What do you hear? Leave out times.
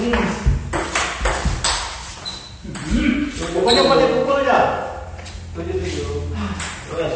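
Table tennis ball being struck back and forth with paddles and bouncing on the table, a run of sharp clicks in quick rallies broken by short pauses.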